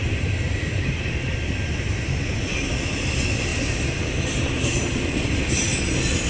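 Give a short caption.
Double-stack intermodal freight cars rolling past close by, a steady low rumble of steel wheels on rail.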